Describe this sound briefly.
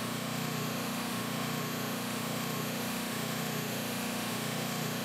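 Briggs & Stratton 11 hp OHV single-cylinder generator engine running steadily on natural gas through a tri-fuel carburetor conversion, its mixture opened up so that it runs fine.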